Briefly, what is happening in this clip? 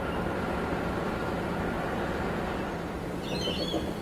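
Diesel locomotives 4702 and 4204 running with a steady low rumble and hum as they haul a passenger train slowly.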